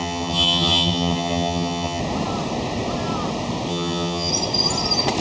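Street traffic ambience of cycle rickshaws and passers-by. There is a short, high-pitched double toot about half a second in, and a thin high tone with a few clicks near the end.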